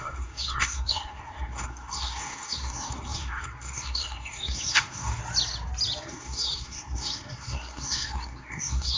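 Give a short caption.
Small birds chirping repeatedly in short high notes over a low steady rumble.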